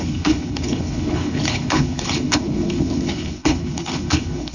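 Panini Donruss Optic football cards being flicked through one by one in the hands, each card sliding off the stack with a sharp click, about six clicks spread over a few seconds, over a low steady room hum.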